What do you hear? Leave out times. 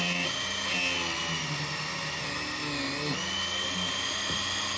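Cameron micro drill press motor running at a steady whine while a number 45 drill bores a small hole in a brass hub.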